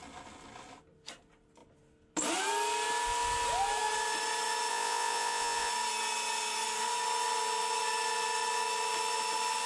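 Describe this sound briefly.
A knock.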